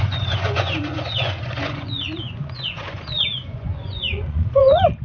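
Birds chirping over and over, short high chirps falling in pitch, about two a second. A little over four seconds in, the cat gives a single short meow that rises and falls, the loudest sound.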